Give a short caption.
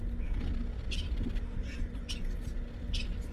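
Watercolor pencil drawing on a stretched canvas: short, scratchy strokes come at irregular intervals over a steady low hum.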